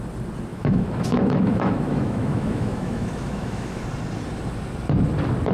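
Aerial firework shells bursting. A loud bang comes about a second in, followed by several more within the next second, then a second volley of bangs a little before the end, with a low rumble between them.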